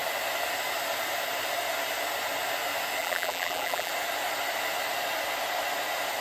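Handheld hair dryer running steadily on the glued lace hairline: an even, unchanging rush of air with a constant motor hum.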